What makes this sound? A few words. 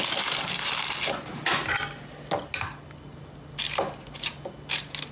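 aluminium foil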